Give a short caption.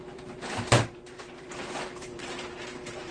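Kitchen cupboard doors and cookware being handled.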